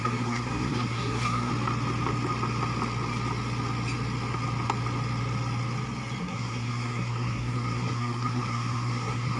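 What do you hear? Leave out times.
Diesel engine of a SANY SY55C mini excavator running steadily as the machine moves on its tracks.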